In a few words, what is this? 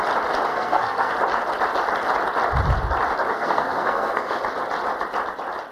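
applause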